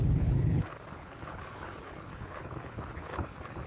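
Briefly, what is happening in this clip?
Busy street traffic heard on the move: a steady low rumble of engines and wind.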